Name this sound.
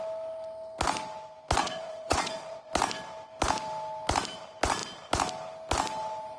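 pistol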